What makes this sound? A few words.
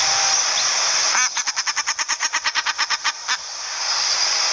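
shelduck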